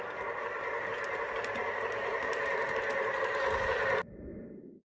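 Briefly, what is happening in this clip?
O-scale model locomotive running along the track.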